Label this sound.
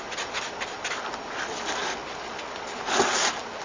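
paintbrush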